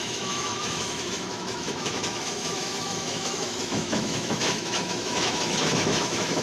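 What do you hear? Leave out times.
Electric ice block crusher running, its rotor clattering fast over a steady whine as block ice is fed in and ground into crushed ice.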